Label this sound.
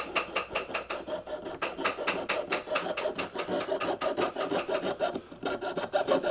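piercing saw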